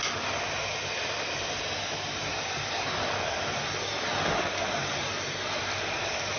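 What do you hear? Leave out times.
Numatic vacuum cleaner running steadily with a floor nozzle on carpet, sucking up dust clumps and debris. Occasional clicks and crackles come as bits are pulled up.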